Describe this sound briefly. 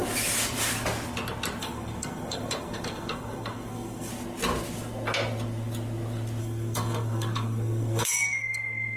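Hand tools and steel parts clinking and knocking irregularly as the parking brake linkage under an old pickup is worked on, with a few louder knocks, over a steady low hum.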